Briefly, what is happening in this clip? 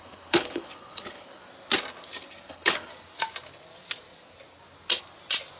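Machete chopping bamboo: scattered sharp strikes.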